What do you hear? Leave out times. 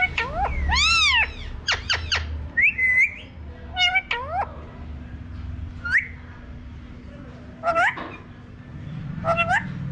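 Alexandrine parakeet giving a run of short whistles, chirps and squawks, many sharply rising or falling in pitch.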